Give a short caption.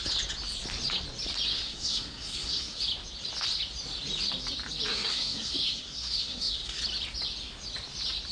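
Many small birds chirping in a dense, continuous chorus of short, rapid calls.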